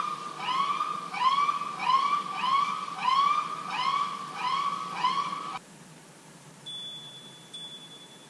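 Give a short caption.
An Orp Smart Horn bicycle horn heard from inside a car with the window open: a few short high beeps.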